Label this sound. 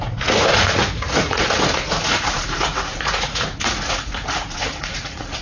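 snack packaging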